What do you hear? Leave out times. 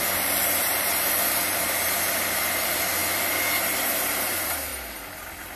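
Wood-Mizer portable band sawmill cutting through a larch log: the blade running through the wood over the engine working under load, a steady noise.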